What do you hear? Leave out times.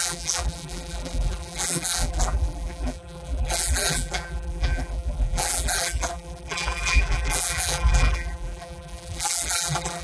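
Wood-Mizer BMS250 bandsaw blade sharpener grinding the blade's teeth.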